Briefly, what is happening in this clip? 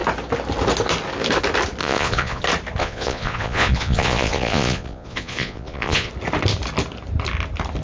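Plastic toy packaging being handled and opened: a busy run of irregular clicks, taps and plastic crinkling as trays and bags are pulled apart.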